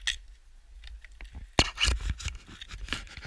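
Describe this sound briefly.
Ice-climbing gear clinking and scraping against ice and rock: a few separate metallic clicks.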